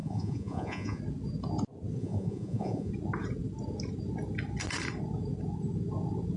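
Soft squishing of food being mashed and mixed by hand with boiled egg in a steel plate, over a steady low rumble, with one sharp click about four and a half seconds in.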